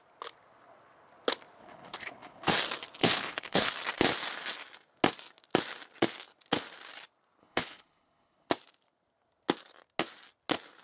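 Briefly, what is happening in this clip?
High-current DC arcing from four lead-acid batteries wired in series, a rod on the cables shorting through a laptop.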